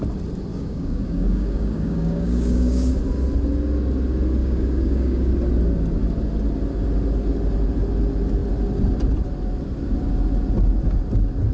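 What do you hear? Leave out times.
A car driving at low speed, heard from inside the cabin: a steady low rumble of engine and road noise.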